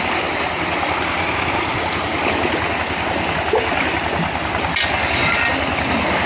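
Water sloshing and churning steadily around cattle wading in a pool, with a brief sharp sound about five seconds in.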